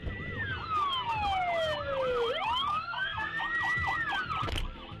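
Emergency vehicle siren sounding two tones at once: a slow wail that falls in pitch and then rises again, under a fast warble repeating about four to five times a second. It stops about four and a half seconds in.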